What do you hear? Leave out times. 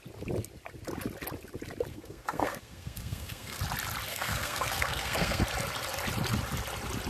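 Hands splashing and sloshing an elephant foot yam in shallow river water, in irregular bursts.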